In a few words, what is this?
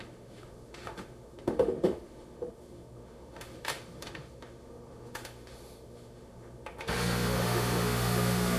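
espresso machine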